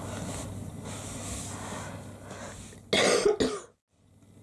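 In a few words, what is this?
cough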